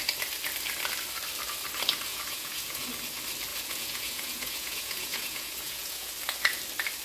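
Chicken-breast pieces sizzling steadily in a frying pan, with a few light clicks and scrapes from a small handheld grater as a garlic clove is grated over the pan.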